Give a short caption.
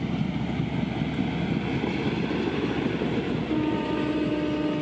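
Diesel railcar train passing close by: its engine running and wheels rumbling on the rails.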